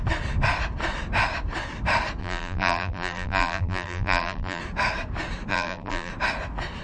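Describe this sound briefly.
A runner breathing hard at tempo pace.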